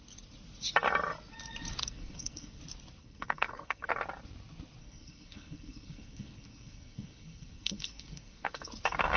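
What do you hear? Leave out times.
Domestic hens clucking now and then in short calls.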